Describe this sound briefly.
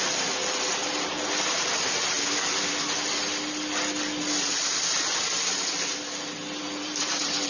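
Bagless upright vacuum cleaner running with a steady motor hum and rushing suction, sucking up confetti, sequins and glitter from carpet. The rush swells and eases as it is pushed back and forth, with crackling as debris rattles up into the bin.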